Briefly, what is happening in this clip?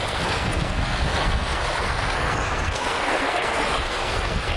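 Wind buffeting the microphone in irregular low gusts, over a steady rushing noise.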